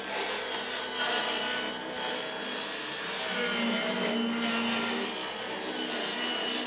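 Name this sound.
circular saw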